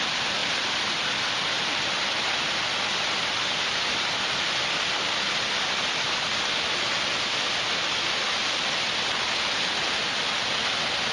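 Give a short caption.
A mountain stream rushing over rocks in a small cascade.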